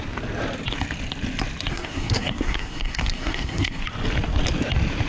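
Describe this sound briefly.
Mountain bike ridden over rocky dirt singletrack: wind rumbling on the microphone, tyres crunching over gravel and rock, and frequent clicks and rattles from the bike.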